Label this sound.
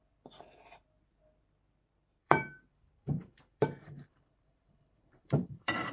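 spoon scraping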